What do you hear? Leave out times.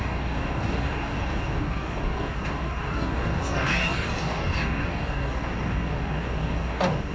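A vehicle engine running steadily at low revs.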